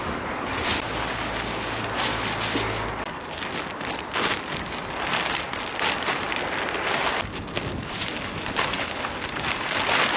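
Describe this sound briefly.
Wind buffeting the microphone outdoors.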